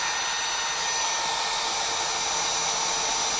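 Milwaukee cordless drill in low-speed drill mode, boring through thick steel with an annular cutter. The motor and gears give a constant, steady whine over the hiss of the cutter, which is taking chunky chips.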